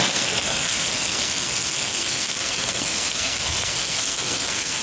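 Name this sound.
firework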